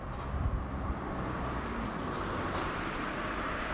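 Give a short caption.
Road traffic beside the walker: motor vehicles passing.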